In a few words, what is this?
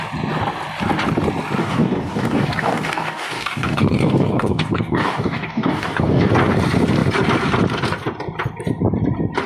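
backhoe loader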